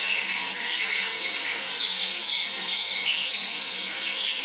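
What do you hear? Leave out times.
Small songbirds singing in the surrounding forest.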